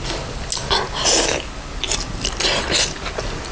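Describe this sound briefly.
A person biting and chewing close to a clip-on microphone.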